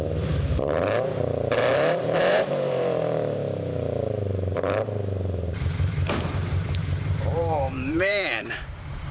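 Subaru BRZ's flat-four engine revving through Tomei headers and an Invidia N1 exhaust in a parking garage, its pitch rising and falling in repeated blips, with a bigger rev up and back down about seven and a half seconds in. A brief beep at the very start.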